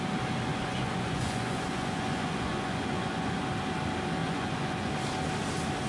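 Steady mechanical hum and hiss, with a thin constant whine above it.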